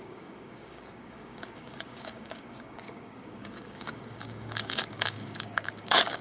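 Foil trading-card pack wrapper crinkling and tearing as it is ripped open: a few scattered light crackles at first, then dense crackling over the last few seconds, with two loud rips near the end.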